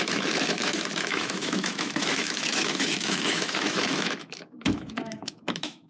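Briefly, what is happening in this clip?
Plastic shrink-wrap on a case of bottled water crinkling as it is handled, with plastic bottles clicking and knocking together.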